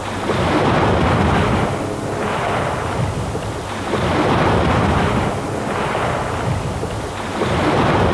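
Sea waves washing in, each surge of surf swelling and falling away, three times, about every three and a half seconds.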